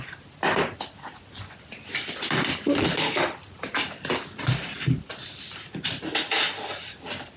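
Oracle cards being shuffled and handled by hand: a steady run of quick card flicks, riffles and soft clicks.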